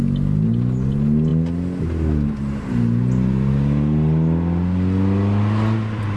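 Chevrolet Cruze's engine heard from inside the cabin while accelerating, its pitch climbing and dropping back at gear changes, with one long steady climb in the middle.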